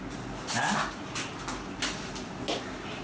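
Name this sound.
hammer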